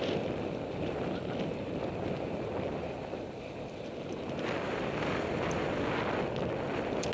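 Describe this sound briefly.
Mountain bike rolling fast over dirt and sandy trail.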